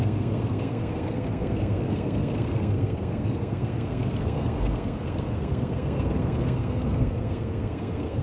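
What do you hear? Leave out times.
Steady low road and engine noise inside a car's cabin at highway speed, with rain hitting the windscreen and body and the tyres running on a wet road.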